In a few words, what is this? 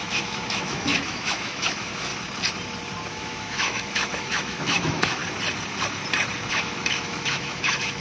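tamping rod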